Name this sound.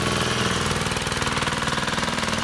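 diesel engine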